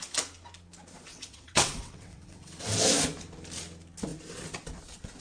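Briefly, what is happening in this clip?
A cardboard box being opened by hand.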